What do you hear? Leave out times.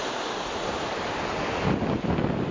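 Small lake waves breaking and washing up a sand beach, with gusty wind rumbling on the microphone.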